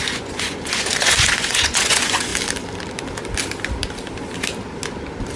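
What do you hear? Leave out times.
Small clear plastic bags of diamond-painting drills crinkling and rustling as they are handled, in irregular bursts.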